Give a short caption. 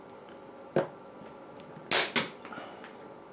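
Side cutters snipping the unwanted arms off a plastic servo horn.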